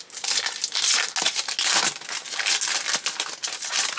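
A foil trading-card pack wrapper being torn open and crinkled by hand. The crinkling comes as an uneven run of rustles, loudest about a half and one and a half seconds in.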